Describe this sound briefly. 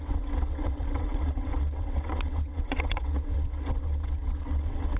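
Steady, heavy rumble of wind buffeting and rough ground on a helmet-mounted camera during a cyclocross race ride over wet grass and mud.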